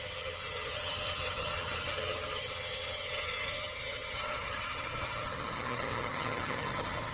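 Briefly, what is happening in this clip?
Bench grinder running with a small steel tab pressed against the wheel, rounding its corners: a steady motor hum under a harsh grinding hiss.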